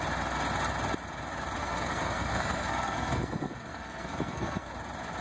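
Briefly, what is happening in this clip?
1913 Studebaker's engine idling steadily.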